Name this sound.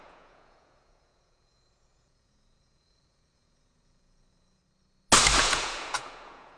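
rifle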